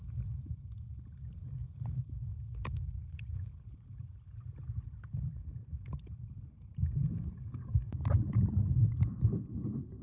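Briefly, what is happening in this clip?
Underwater sound picked up by a phone held below the surface: a muffled low rumble and gurgling of moving water that swells and fades, with scattered sharp clicks.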